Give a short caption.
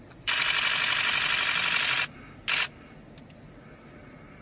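Camera shutters firing in rapid bursts.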